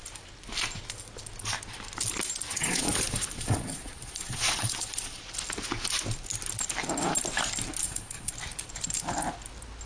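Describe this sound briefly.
Two Yorkshire terrier puppies play-wrestling: scuffling and quick clicks, with a few brief dog growls.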